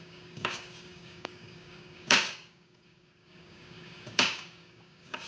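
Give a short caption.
Kitchen knife chopping through smoked calabresa sausage onto a plastic cutting board.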